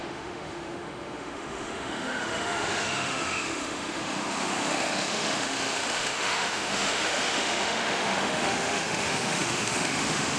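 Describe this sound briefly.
Jet airliner noise from a Boeing 737-800 landing on its CFM56-7B turbofans.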